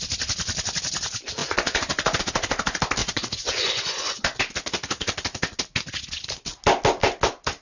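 Rapid hand claps and palm pats right at a microphone, many sharp strokes a second, turning to fewer, louder claps near the end.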